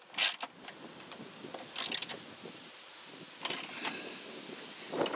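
Ratchet wrench and socket working the mounting bolts of a Jeep Grand Cherokee's engine computer: a few sharp metallic clicks and clinks spaced about a second or more apart, over a light hiss of wind.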